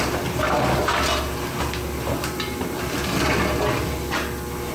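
Scraping, rustling and knocking of handling work under a car on a lift, in two spells about a second in and past the three-second mark, with a few sharp clicks.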